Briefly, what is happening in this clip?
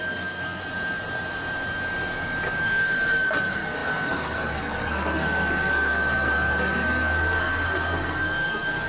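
Steel chain links and locking pliers clinking a few times as they are handled and clamped. Underneath runs a steady high-pitched whine and a low hum.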